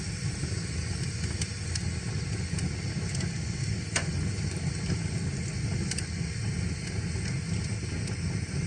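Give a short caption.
Split-log wood fire burning in a metal fire bowl.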